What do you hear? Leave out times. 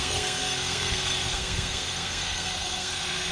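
Walkera V450D03 electric RC helicopter in flight: a steady rotor whine and hiss.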